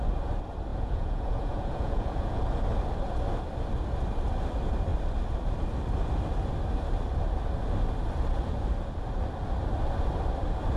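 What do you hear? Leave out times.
Steady road noise of a car driving along: tyre and engine noise with no change in pace or any sudden event.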